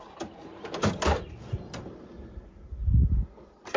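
Clunks and clicks of a metal slide-out drawer and gear being handled, with a heavier thud about three seconds in and a sharp click near the end.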